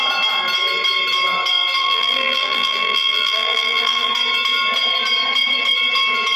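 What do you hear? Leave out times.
Temple bells ringing continuously during the aarti: rapid repeated strikes over a steady ringing, with devotees' voices underneath.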